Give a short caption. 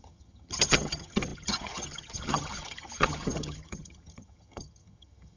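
Hooked northern pike splashing and thrashing at the side of a kayak as it is brought in by hand.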